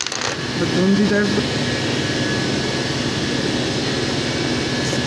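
Steady machine-like background noise with a faint high whine, broken near the start by a short clatter of handling and a brief bit of voice about half a second in.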